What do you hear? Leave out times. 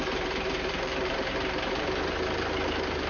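Truck-mounted crane's engine running steadily, with a high, even whine over it while it holds a hanging ship's propeller.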